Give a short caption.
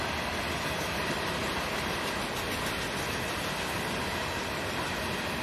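Florida East Coast freight train's cars rolling past, a steady, unbroken noise of steel wheels on rails.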